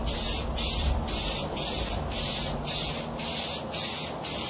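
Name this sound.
spray can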